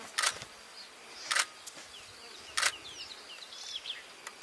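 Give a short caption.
A rhino grazing.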